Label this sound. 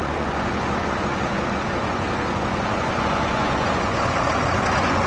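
truck engine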